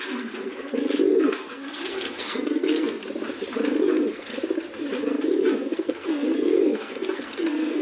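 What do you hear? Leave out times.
Domestic pigeon cooing over and over in low repeated phrases.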